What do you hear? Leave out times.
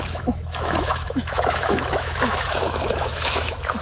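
Shallow muddy water splashing and sloshing in many small, irregular splashes, over a steady low rumble.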